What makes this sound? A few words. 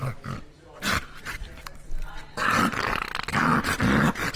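dog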